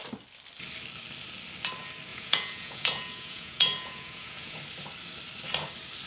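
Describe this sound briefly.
Cubes of beef brisket sizzling as they are stir-fried with salt and minced garlic in a pot, with several sharp knocks of the stirring utensil against the pot.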